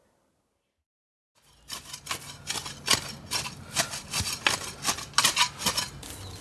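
Silence for about a second and a half, then a spade digging and scraping in flower-bed soil: a fast, uneven run of sharp strikes, several a second, loudest near the end.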